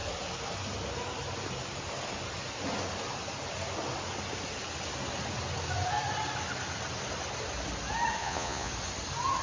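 Steady rush of Coyote Creek flowing through the cave.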